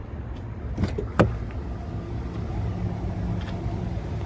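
Peterbilt 389 semi truck's diesel engine idling steadily while the air system builds pressure to raise the lift axles and suspension. Two sharp clicks come about half a second in.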